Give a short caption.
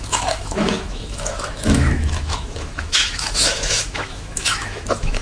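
Close-miked eating sounds: wet chewing and mouth clicks, mixed with fingers working rice and curry gravy together by hand.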